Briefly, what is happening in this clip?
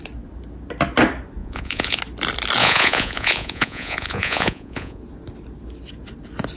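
Foil wrapper of a Pokémon booster pack crinkling and tearing as the pack is opened and the cards are pulled out, in several short bursts.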